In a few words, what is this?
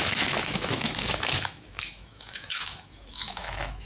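chewing chips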